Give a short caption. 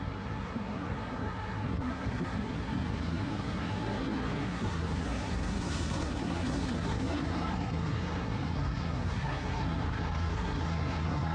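Diesel locomotive approaching from a distance, its low engine rumble growing steadily louder.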